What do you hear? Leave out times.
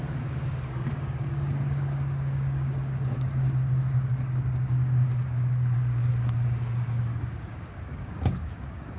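Rustling and small clicks of items and packaging being handled.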